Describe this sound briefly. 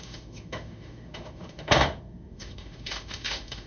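Plastic wrapper on a block of cheddar cheese being cut with kitchen scissors and peeled open by hand, crinkling in irregular bursts.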